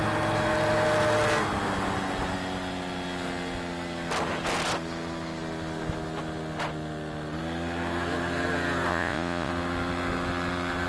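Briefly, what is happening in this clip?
VeloSolex moped's small two-stroke engine running with a steady buzz.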